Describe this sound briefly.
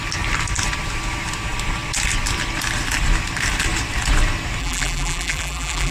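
Small plastic packet of static grass being opened and worked between the fingers: scattered crinkles and small clicks.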